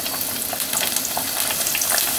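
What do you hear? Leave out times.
Tonkatsu (breaded pork cutlet) deep-frying in a pot of hot oil.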